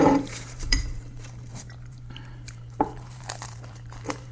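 Metal spoon scraping and clinking against a ceramic soup bowl as the last of the borscht is scooped up: a louder scrape right at the start, then a few separate light clinks, over a steady low hum.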